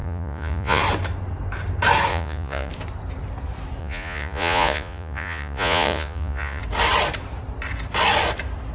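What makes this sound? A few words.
chainsaw file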